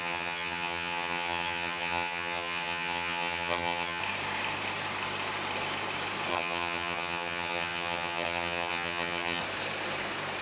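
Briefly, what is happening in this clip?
Steady electrical hum and water noise from aquarium equipment running, with a few faint taps.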